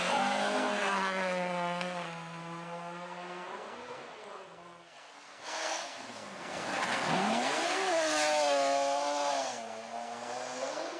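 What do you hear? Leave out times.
Rally cars at full throttle on a gravel stage, passing one after the other.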